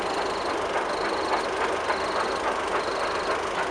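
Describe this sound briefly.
Rovos Rail's class 19D steam locomotive heard at a distance as it approaches with its train.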